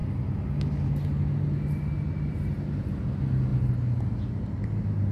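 A motor vehicle's engine humming low and steadily, its pitch easing down in a couple of steps over the few seconds.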